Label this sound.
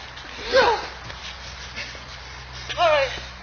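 human voice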